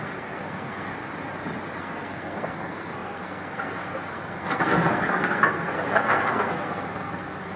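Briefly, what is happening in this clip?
Heavy demolition machinery at work: the steady running of tracked excavators and a tipper lorry.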